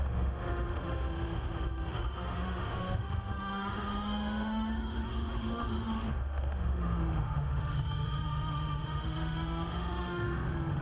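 125 cc two-stroke kart engine at race speed, heard from the driver's seat. The revs fall off near the start, climb steadily for several seconds, fall off again about six seconds in for a corner, then build again.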